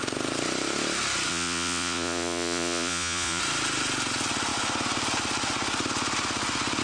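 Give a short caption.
Kawasaki D-Tracker's single-cylinder four-stroke engine running through an aftermarket exhaust.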